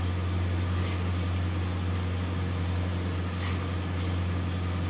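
Thin potato slices dropped one by one into a steel pot of hot water, giving a few soft plops and splashes. Underneath is a steady low mechanical hum.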